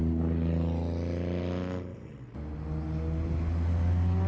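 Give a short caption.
Modified tuner cars accelerating hard away one after another, the engine note climbing in pitch as each revs up, with sudden breaks at the gear changes several times through.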